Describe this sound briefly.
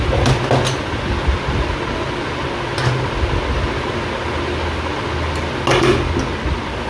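Short clicks and rustles of hands handling stiff wires, lugs and tools on an electrical control panel, over a steady low hum.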